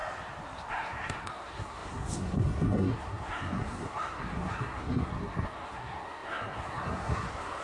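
A yellow Labrador retriever whining and yipping in short high-pitched cries, excited by the chase lure. There is a louder low rumble about two and a half seconds in.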